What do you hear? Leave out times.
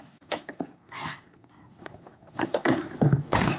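Irregular sharp knocks and clicks of wooden bench parts being fitted and driven together, with the shots of a pneumatic nail gun. The strikes come singly and in quick clusters.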